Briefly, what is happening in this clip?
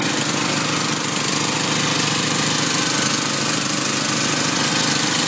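Small petrol engine of a converted Great Dane mower running steadily, its pitch holding even throughout.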